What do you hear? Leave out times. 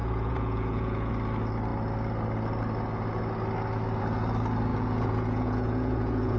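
Cat 301.8C mini excavator's three-cylinder diesel engine running steadily while the machine is driven, with a few faint clicks.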